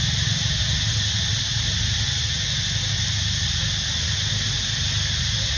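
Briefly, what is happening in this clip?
Steady, high-pitched drone of insects.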